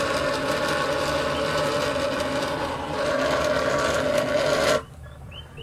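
Steam wand of a vintage Signor Cappuccino espresso machine steaming milk in a stainless steel pitcher: a loud, steady hiss that cuts off suddenly about five seconds in when the steam is shut off.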